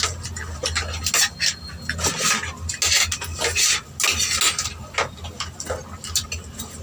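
Eating at a table: a spoon and fingers clicking and tapping on plates at irregular moments, mixed with chewing and lip-smacking.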